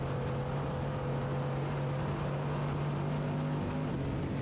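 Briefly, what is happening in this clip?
Dirt late model race car's V8 engine heard from inside the cockpit while racing.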